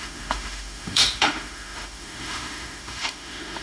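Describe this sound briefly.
A few sharp clicks of cooking utensils (tongs and a spatula) against the griddle plate of an electric indoor grill as flatbreads are turned.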